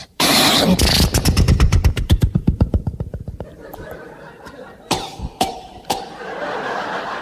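Piston airplane engine sputtering after a start attempt: a burst of firing that slows and dies away, then three sharp backfires about half a second apart. The engine is coughing and will not keep running.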